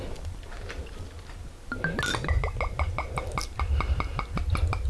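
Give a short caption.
Wine poured from a glass bottle into a stemmed wine glass: a long run of quick glugs with a ringing tone that rises slowly as the glass fills.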